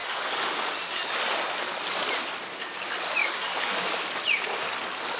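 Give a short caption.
Waterfront ambience: steady wind and small waves lapping around a dock.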